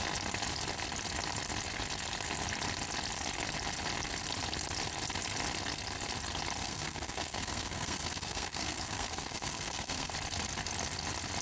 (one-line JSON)
{"title": "Grand Glaize Creek, Valley Park, Missouri, USA - Drainage Pipe", "date": "2020-12-20 14:56:00", "description": "Drainage Pipe Study. Large steel drainage pipe running through the embankment of Grand Glaize Creek. A rivulet of water is emptying out of pipe and falling about 2 feet onto a creek bed of rocks and leaves. 0-30: narrow MS stereo recording. 30-1:00: narrow MS stereo and hydrophone in pipe. 1:00-1:30: hydrophone alone. 1:30-2:00 stereo contact mics attached to pipe on either side of rivulet", "latitude": "38.56", "longitude": "-90.46", "altitude": "120", "timezone": "America/Chicago"}